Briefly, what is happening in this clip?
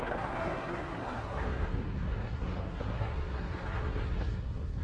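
Wind rumbling on the microphone of a camera carried by a downhill skier, with the hiss of skis sliding on groomed snow swelling and fading several times.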